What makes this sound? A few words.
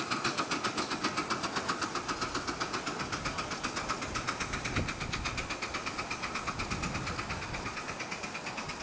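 steam locomotive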